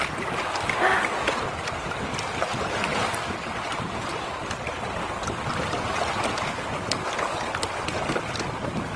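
Steady wash of water around swimming elephants, with wind buffeting the microphone. A short, brief pitched call about a second in.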